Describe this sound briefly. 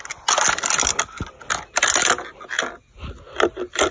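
Remington 1100 12-gauge semi-auto shotgun's action being worked by hand: an irregular string of metallic clicks and clacks.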